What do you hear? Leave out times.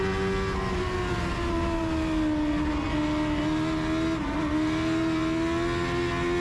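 Dwarf race car's engine heard from inside the cockpit at racing speed.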